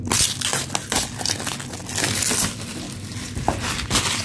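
Plastic wrap crinkling and being torn and crumpled as a sealed trading-card wax box is unwrapped, in several irregular bursts of rustling.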